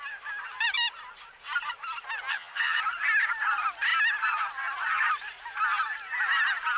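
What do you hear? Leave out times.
A flock of greater white-fronted geese calling, with many honks overlapping.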